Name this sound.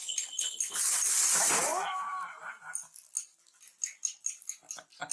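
cat tunnel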